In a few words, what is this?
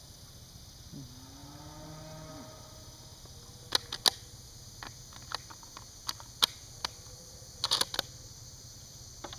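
rifle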